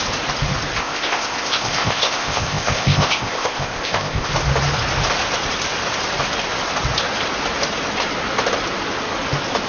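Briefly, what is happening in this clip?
Steady rain falling, with many individual drops ticking sharply close to the microphone.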